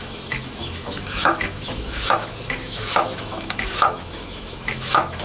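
Kitchen knife slicing zucchini on a wooden cutting board, each cut ending in a sharp knock of the blade on the board: about five strong knocks a little under a second apart, with a few fainter taps between.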